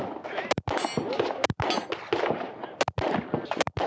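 Heckler & Koch VP9 9mm pistol firing a string of about five single shots, roughly one a second, with fainter shots and voices from the rest of the range behind.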